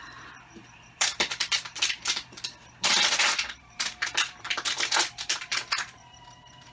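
A quick, irregular run of sharp clicks and crackles from small objects being handled, with a denser crackle about three seconds in.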